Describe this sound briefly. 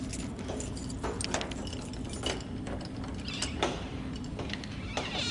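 Keys jangling with metal clicking and rattling at a wire-mesh door.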